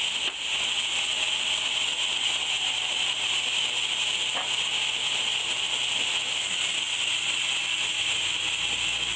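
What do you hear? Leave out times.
Stationary sawmill saw running steadily under a loud hiss while it cuts wooden boards fed along a roller table, with a low hum beneath.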